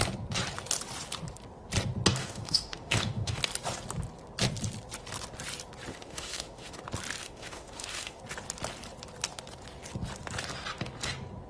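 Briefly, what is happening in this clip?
Hands kneading, pressing and stretching slime, a steady run of small irregular crackles and pops.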